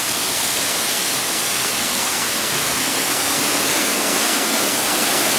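Waterfall and stream rushing steadily, a loud even wash of water that grows slowly louder.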